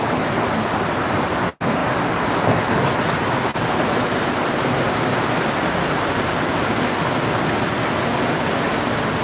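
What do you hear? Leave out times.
Steady rushing background noise with no speech.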